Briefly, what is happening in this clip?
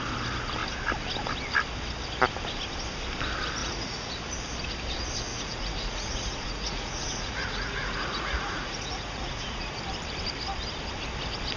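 Mallards quacking softly.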